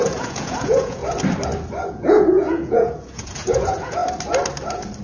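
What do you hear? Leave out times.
Domestic pigeons cooing, many short repeated calls overlapping.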